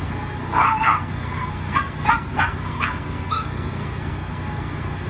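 A dog gives several short, high barks and yips, a cluster about half a second in and more between one and a half and three and a half seconds in, over a steady low motor hum.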